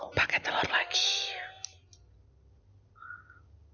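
A woman talking close to the microphone for about the first two seconds, then quiet with a faint short sound about three seconds in.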